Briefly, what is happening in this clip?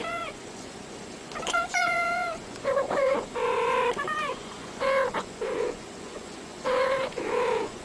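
Two domestic cats making a long run of short meows, one after another with brief pauses, many of them bending up and down in pitch.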